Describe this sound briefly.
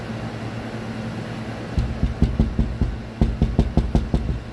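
Steady low motor hum from a running machine.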